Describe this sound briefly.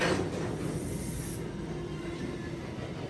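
Electric passenger train running at a station: a continuous rumble with a steady motor hum.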